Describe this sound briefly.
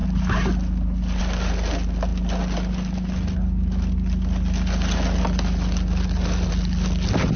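Inside a car while driving: a steady low road and engine drone.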